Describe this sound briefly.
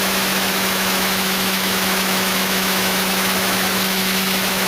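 Motor and propeller of a radio-controlled model aircraft heard from a camera on board: a loud, steady drone that shifts slightly up and down in pitch a few times, over a heavy hiss of wind and airflow.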